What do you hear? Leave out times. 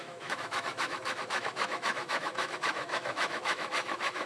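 Carrot being grated on a hand-held metal grater: a fast run of rasping strokes, with a few brief pauses.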